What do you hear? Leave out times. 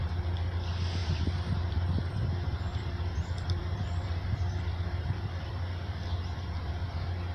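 A steady low rumble with a faint background hiss.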